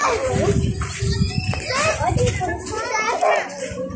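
Young children's voices calling out and chattering as they play, high-pitched with cries that rise and fall.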